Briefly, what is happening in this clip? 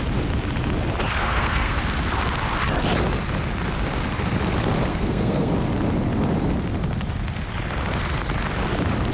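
Wind rushing over and buffeting the camera's microphone as a skydiver descends under an open parachute. It is a loud, steady noise that swells and dips.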